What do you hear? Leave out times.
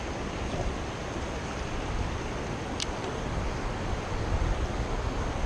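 Steady rush of a shallow river flowing over stones, with wind rumbling on the microphone.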